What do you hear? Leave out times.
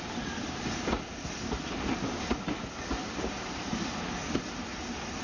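Heritage railway passenger carriages rolling past close by: a steady, loud run of wheels on rail.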